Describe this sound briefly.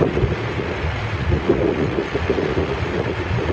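Wind buffeting the microphone, with irregular gusts, over the low, steady running of a boom truck's engine.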